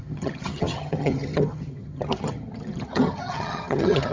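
Irregular knocks and thumps on a small outrigger boat, about one every second, with no engine running.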